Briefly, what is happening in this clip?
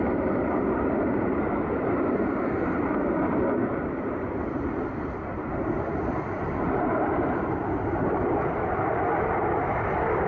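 Loud, steady jet noise from a formation of six twin-engine Sukhoi fighters flying overhead, with a faint whine on top.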